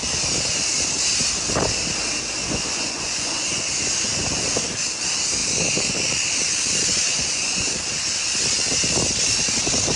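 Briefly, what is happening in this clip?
High-pressure foam lance at a self-service car wash spraying thick foam onto a car.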